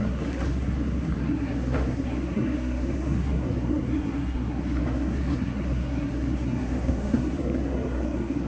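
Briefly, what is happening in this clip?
Hyundai hydraulic excavator's diesel engine running steadily under working load.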